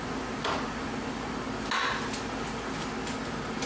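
Two light clinks of a utensil and roasted sweet potato pieces against plastic meal-prep containers as the potatoes are portioned out. The second clink is louder, with a brief ring. A faint steady hum runs underneath.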